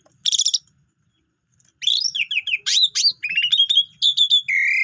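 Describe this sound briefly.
Asian pied starling singing in full voice.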